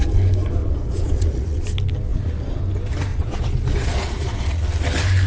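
Hand handling of a crumbly snack cake in its paper, pulled apart by the fingers: small scattered crackles and tearing sounds, with a louder burst of crinkling near the end, over a steady low hum.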